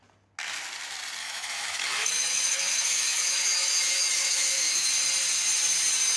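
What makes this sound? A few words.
angle grinder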